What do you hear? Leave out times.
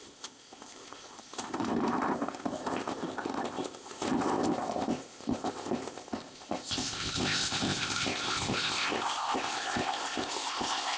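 Water running from a clay spout into a clay basin full of bell peppers as they are rinsed and rubbed by hand, with many quick splashes and taps.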